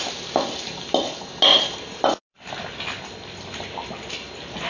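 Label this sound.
cooking pot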